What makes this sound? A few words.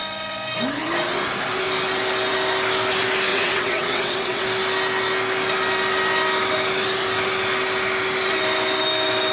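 vacuum cleaner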